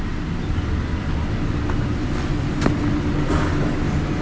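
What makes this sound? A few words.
ambient hum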